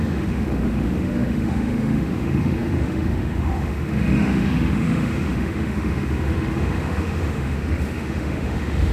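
A steady low rumble of background noise, with a faint thin whine about halfway through.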